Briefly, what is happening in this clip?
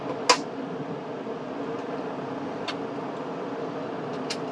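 Metal clicks and knocks as the rotary chuck's jaws are loosened with a T-handle chuck key and a stainless steel tumbler is freed and lifted out.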